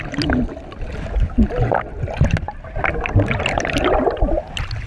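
A splash as a chest-mounted GoPro in its waterproof housing goes under, then water sloshing and bubbling around it, heard muffled from underwater.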